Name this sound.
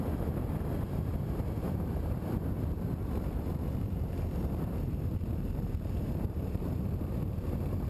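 motorcycle engine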